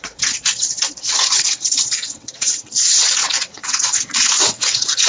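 Foil trading-card pack wrapper being torn open and crumpled by hand: a run of irregular crackles and rips.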